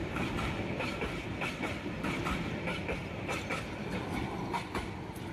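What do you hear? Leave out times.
Bangladesh Railway intercity passenger coaches rolling past at speed, their wheels clacking over the rail joints in a steady, fast rhythm over a continuous rolling rumble.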